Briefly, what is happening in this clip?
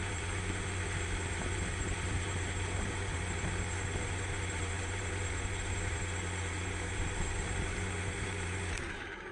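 Electric motor and propeller of an RC floatplane running right beside the onboard camera.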